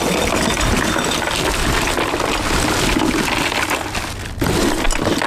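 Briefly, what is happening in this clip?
Ice cubes poured from a bag into a plastic cooler, clattering and crunching onto glass and plastic drink bottles in several pours with short pauses between them.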